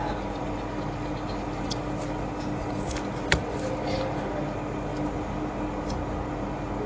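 Steady low electrical hum, with a few faint clicks near the middle.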